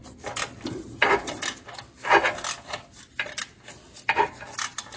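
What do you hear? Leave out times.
Ratchet wrench clicking in short irregular runs, with light metal-on-metal clinks, as bolts on the belt-drive motor mount are tightened.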